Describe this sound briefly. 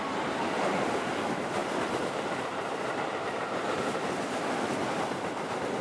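Keihan 7000-series VVVF electric train passing on curved track, its wheels running over the rails.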